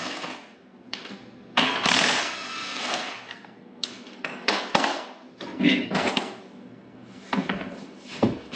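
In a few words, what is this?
impact wrench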